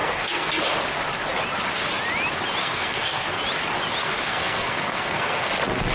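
Steady hiss of running water. Two sharp knocks come near the start, then a bird gives a quick series of about five short, high, upward-sweeping chirps in the middle. A dull thump comes near the end.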